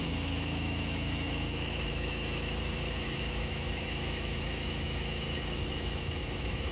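Engine-driven pressure washer running with a steady spray hiss over the engine's hum, as the crew downstreams hydroxide solution onto the concrete. It cuts in abruptly just after the start.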